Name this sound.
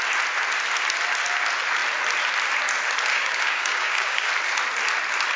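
applause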